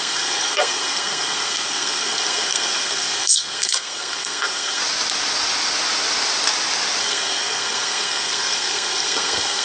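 Aluminium beer can being opened: a loud crack of the pull tab and a short fizz of escaping gas about three and a half seconds in, with a few light clicks of the can on a wooden table before and after, over a steady background hiss.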